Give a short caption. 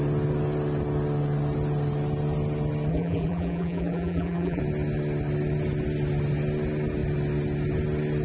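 Outboard motor of a wooden river longboat running steadily at cruising speed, a constant engine drone with water rushing along the hull.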